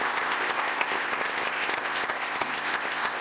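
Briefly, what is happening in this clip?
A large audience applauding, steady and dense.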